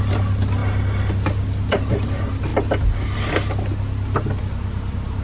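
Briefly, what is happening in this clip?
Scattered light clicks and taps from handling multimeter probes and leads against the battery cabling and fuse terminals.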